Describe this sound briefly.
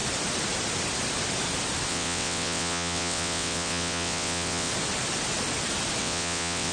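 Steady, even hiss of cabin noise inside an E-3 Sentry aircraft in flight, unchanging throughout.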